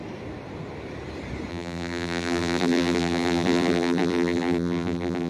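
Surf of small, calm-sea waves on a sandy beach: a steady rushing wash that swells about two seconds in as a wave breaks and runs up the sand, then eases a little.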